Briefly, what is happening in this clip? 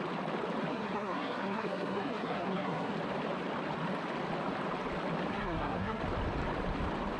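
Shallow creek water running over rocks, a steady, even rush.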